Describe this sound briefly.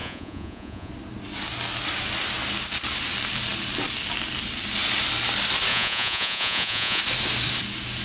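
Cuttlefish sizzling on a hot steel teppanyaki griddle.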